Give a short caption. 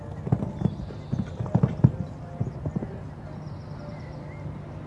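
Hoofbeats of a horse cantering on a sand arena.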